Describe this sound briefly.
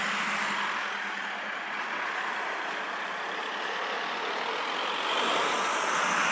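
City street traffic: a steady wash of road noise.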